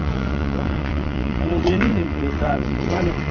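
A steady low background rumble begins a moment in, with faint voices talking over it.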